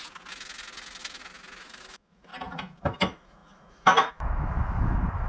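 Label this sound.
hand sanding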